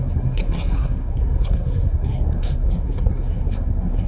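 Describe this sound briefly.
A person chewing and biting into hot-sauced fried chicken wings, with small mouth clicks here and there, over a steady low rumble inside a car.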